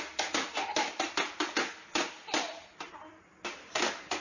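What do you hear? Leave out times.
Plastic toy hammers pounding the pop-up moles of a children's whack-a-mole game board.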